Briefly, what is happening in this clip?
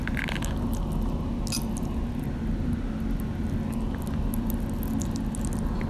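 A person chewing ramen noodles close to the microphone: many small mouth clicks and smacks, which sound really gross.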